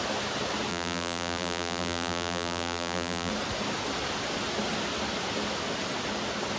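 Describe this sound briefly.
Steady rain, an even hiss with no single drops standing out.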